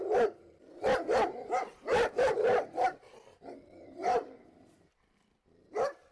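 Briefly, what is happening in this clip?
A dog barking over and over, in runs of several loud barks broken by short pauses.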